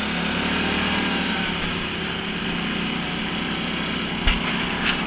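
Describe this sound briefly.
ATV engine running steadily under way, heard from the handlebars.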